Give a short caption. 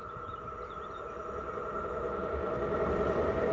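Electric locomotive hauling passenger coaches approaches, passes close by and draws away, its wheels clattering rhythmically over the rail joints.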